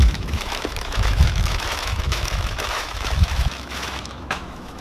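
Crumpled packing paper rustling and crinkling as hands dig through it and pull it out of a cardboard box, dying down about four seconds in, with a single click near the end.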